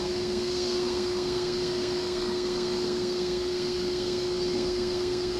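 E231 series trailer car standing at rest, its onboard equipment giving a steady hum with one constant tone and a hiss above it.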